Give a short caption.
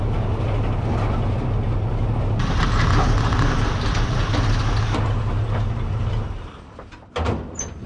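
Vintage modified race car's engine running steadily under way, heard from inside its stripped open cabin.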